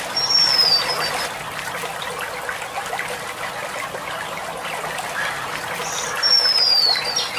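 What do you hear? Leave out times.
Female oriental magpie-robin calling.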